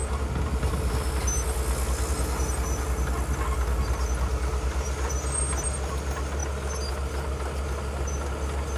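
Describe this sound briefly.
Komatsu D41E crawler bulldozer's diesel engine running steadily under load with a deep drone as its blade pushes gravel.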